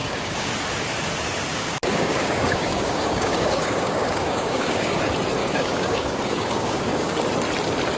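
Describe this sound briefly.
River rapids: fast water rushing and churning over boulders, a steady rushing noise.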